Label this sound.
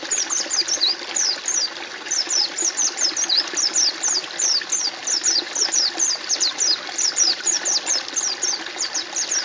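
songbird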